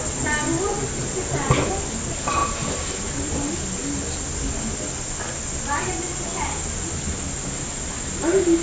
Каптаруны, Беларусь - Kaptaruni by night
people talking on the 1st floor, insects singing on the 2nd.
collection of Kaptarunian Soundscape Museum